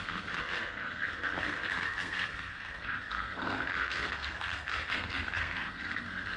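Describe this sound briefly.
Battery-powered rolling ball toy with a toy bunny inside, its small gear motor whirring and clicking steadily as the ball moves across a hardwood floor.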